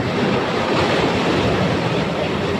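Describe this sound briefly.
Sea waves washing and breaking against shoreline rocks.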